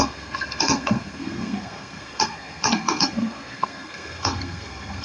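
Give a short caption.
Computer mouse button clicking: a dozen or so sharp, quiet clicks at irregular intervals, several in quick pairs, with quiet gaps between.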